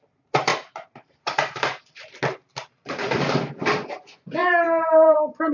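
A man's voice making indistinct, wordless vocal sounds, ending in a long, drawn-out high-pitched vocalisation that starts about four and a half seconds in and falls slightly in pitch.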